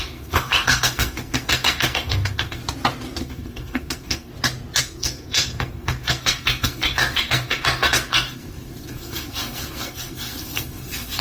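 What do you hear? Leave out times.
Palms slapping aftershave splash onto the face and neck.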